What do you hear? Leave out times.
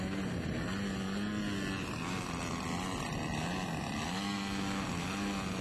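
DLE-55 single-cylinder two-stroke gasoline engine turning a Vess 23A propeller on an aerobatic RC biplane, running at hover power.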